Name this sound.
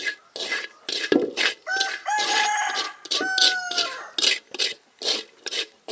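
chicken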